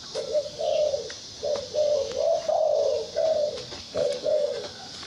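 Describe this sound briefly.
A young macaque crying.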